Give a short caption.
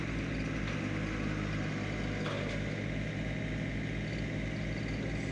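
John Deere compact tractors' Yanmar diesel engines running steadily, with an even low throb and no change in speed.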